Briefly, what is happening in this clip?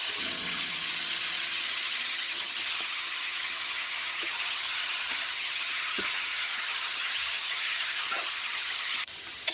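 Food frying in hot oil in a wok, sizzling loudly while a metal spatula stirs and scrapes; minced garlic is frying with fish sauce just added, and later chicken pieces.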